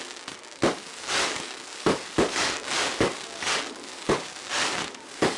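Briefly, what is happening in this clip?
Fireworks display.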